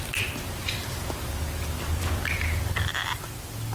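Communion bread being handled at the altar: one sharp snap about a third of a second in, then a few faint clicks and short crinkly rustles, over a low room hum.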